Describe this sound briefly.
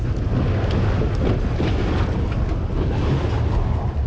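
Steady wind buffeting the microphone, a deep rumble, over water washing along the hull of an offshore boat.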